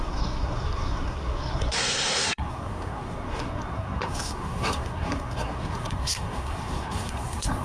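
Steady outdoor noise with a low rumble. About two seconds in, a loud burst of hiss lasts about half a second and cuts off abruptly. A few faint clicks follow.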